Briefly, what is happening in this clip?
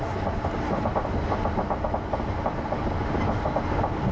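Cabin running sound of a 200 series New Tram, a rubber-tyred automated guideway train, travelling at speed: a steady rumble with a rapid, regular clicking.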